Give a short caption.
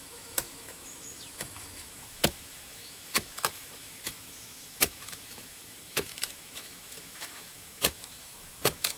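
Long-handled digging bar jabbed repeatedly into hard, dry soil to dig a post hole.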